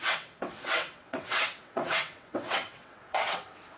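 Steel drywall taping knife scraping joint compound in short, even strokes, about seven in four seconds, squeezing the mud out from under paper tape. The last strokes are the loudest.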